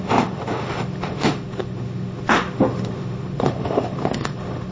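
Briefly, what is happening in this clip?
Cardboard box being handled and opened by hand.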